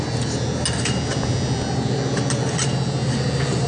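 Steady low hum of a large hall's ambience, with a few sharp clicks scattered through it.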